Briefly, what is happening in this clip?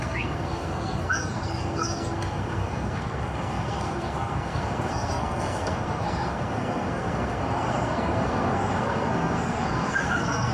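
Birds chirping over a steady low hum, broken by four short, sharp yips from a dog running an agility jump course.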